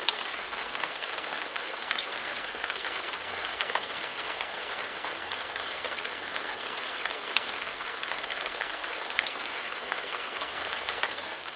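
Heavy rain falling steadily, an even hiss with scattered sharper drop ticks. It fades out at the very end.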